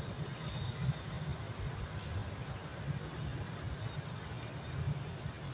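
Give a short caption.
Insects trilling in a continuous, faint high-pitched drone that holds steady throughout.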